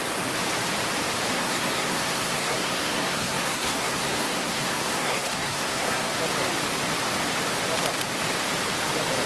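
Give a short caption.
Mountain stream rushing, a loud steady hiss of water.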